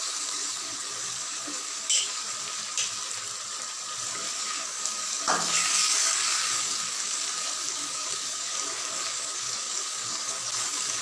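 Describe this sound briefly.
Fish curry sizzling in a pot of oily masala gravy on the stove, a steady hiss.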